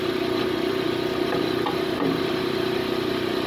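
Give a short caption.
A steady mechanical hum with scattered knocks.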